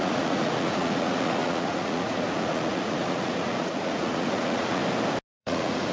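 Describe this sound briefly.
Tiered waterfall rushing steadily, a continuous wash of falling water.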